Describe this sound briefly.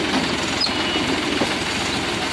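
Ford 3600 tractor's diesel engine running as the tractor moves off at low speed, getting slightly quieter, with a few short clanks.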